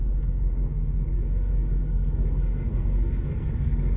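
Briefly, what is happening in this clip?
A boat engine running steadily at low speed, loud and close, with a deep hum.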